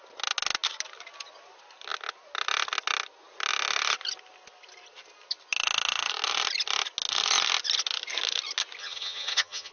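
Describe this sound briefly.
A claw hammer prying a nail out of a wooden birdhouse panel, with the wood and nail scraping and creaking. There is a run of short scrapes.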